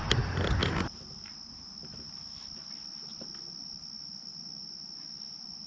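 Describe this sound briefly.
A steady, high-pitched insect chorus runs throughout.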